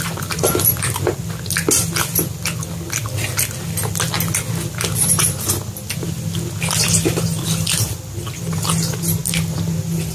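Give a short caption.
Close-up chewing and biting as a person eats rice pilaf and dry mutton curry by hand, with frequent sharp mouth clicks throughout.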